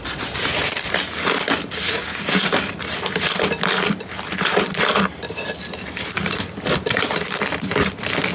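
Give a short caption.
Hands squeezing and stretching fluffy slime, close to the microphone: fast, uneven crackling and clicking.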